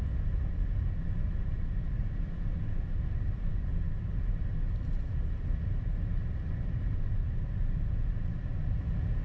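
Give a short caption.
Car driving along a snowy road: a steady low rumble of engine and tyre noise.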